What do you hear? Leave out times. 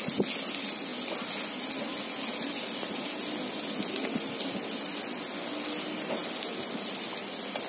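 Marinated chicken sizzling as it grills over hot charcoal, a steady hiss.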